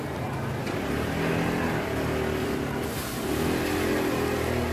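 A motor vehicle's engine running and revving close by, its pitch shifting a little as it goes, over a faint hiss.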